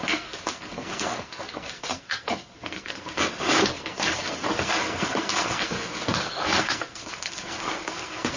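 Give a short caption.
Scissors and a utility knife cutting through packing tape on cardboard boxes: irregular scraping, slicing and clicking, with the rustle and flap of the cardboard being pulled open.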